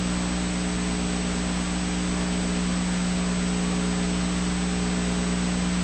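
Steady electrical mains hum with an even hiss and a thin high whine, unchanging throughout; no race sounds or commentary are heard.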